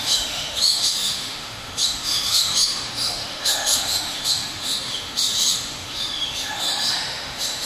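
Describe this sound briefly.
Many tropical birds calling at once in a large indoor aviary: a dense, continuous chorus of overlapping squawks and chirps.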